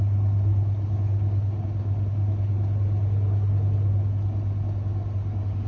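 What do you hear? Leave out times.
Maytag Heritage top-load washing machine in its spin cycle.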